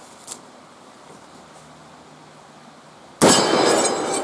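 A single shot from a Dan Wesson Supermag revolver firing .357 Remington Maximum, about three and a half seconds in. The sharp report rings out and fades over more than a second.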